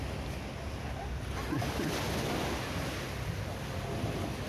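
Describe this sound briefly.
Beach ambience: surf washing on the shore over a steady low rumble of boat engines, with wind on the microphone.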